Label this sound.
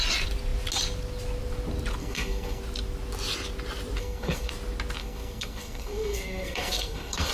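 cutlery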